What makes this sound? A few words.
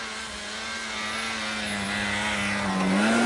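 snowmobile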